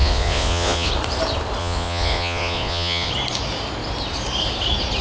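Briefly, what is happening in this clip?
Small birds chirping and calling over outdoor forest ambience.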